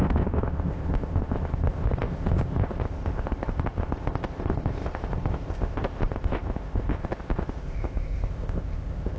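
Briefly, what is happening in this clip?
Wind buffeting the microphone and road noise from a moving car, with the engine and passing traffic.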